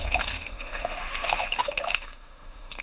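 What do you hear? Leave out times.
Sea water sloshing and gurgling around an underwater action camera's housing, uneven in level.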